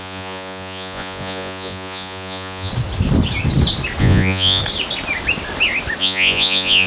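A songbird sings a long run of quick chirping notes, starting about one and a half seconds in and thickest near the end. Underneath are footsteps and the swish of legs brushing through tall grass and undergrowth.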